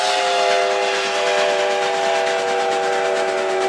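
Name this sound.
steam whistle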